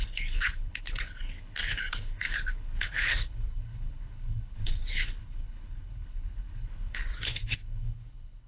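Metal spoon scraping out a plastic yogurt cup and knocking against it as yogurt is scooped into a glass jug: quick runs of short scrapes and clicks, a few more after a pause, then a sudden cut to silence near the end.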